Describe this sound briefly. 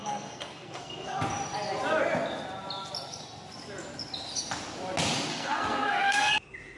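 A volleyball rally: sharp hits as the ball is struck and lands, with players and spectators shouting and cheering throughout, in a reverberant covered court.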